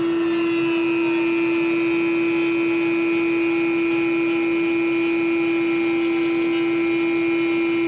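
Small handheld power sander with a dust-extraction hose sanding cured gel coat over a fiberglass repair with 80-grit paper: a steady high-pitched buzz that cuts off suddenly at the end.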